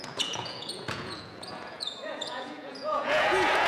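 Basketball sneakers squeaking on a hardwood gym floor and a ball bouncing during play. About two and a half seconds in, loud shouting voices start up suddenly and carry on.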